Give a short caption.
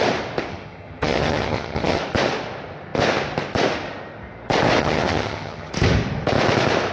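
Aerial fireworks bursting in quick succession.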